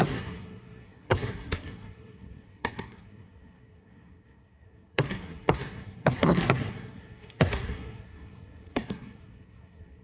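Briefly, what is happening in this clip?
Daytime fireworks: aerial shells bursting overhead with sharp, loud bangs, fired in quick groups of three to six with short gaps between the groups, each bang trailing off in an echo.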